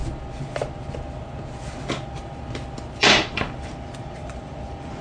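A deck of oracle cards being handled and shuffled: light, scattered card clicks, with one sharp knock a little under three seconds in, the loudest sound, and a smaller one just after.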